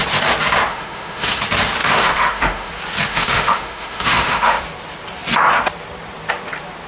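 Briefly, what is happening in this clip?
Chef's knife chopping waterleaf stalks and leaves on a bamboo cutting board: a quick run of sharp strikes.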